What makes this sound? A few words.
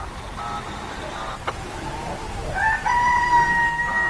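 rooster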